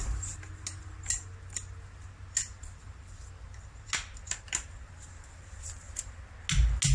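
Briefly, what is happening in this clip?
Large bushcraft knife cutting and notching a wooden branch: scattered sharp clicks of the blade on the wood.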